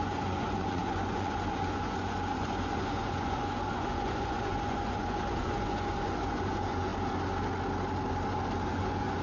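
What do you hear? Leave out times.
Wheat thresher running steadily while threshing, a constant low drone with a steady whine above it.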